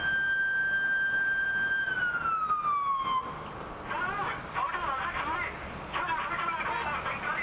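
A siren holds one steady high tone, then falls in pitch and cuts off about three seconds in. After it, several voices shout over one another.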